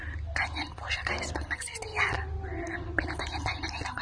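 Whispered speech, breathy and broken into short phrases, over a steady low hum.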